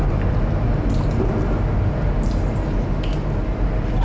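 Lips pressing and parting over freshly applied sticky lip gloss, making a few short, soft wet smacks.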